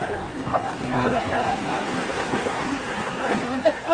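People talking and calling out, over water sloshing around an inflatable boat.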